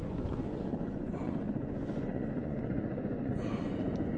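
Steady low rumble of wind buffeting the action camera's microphone.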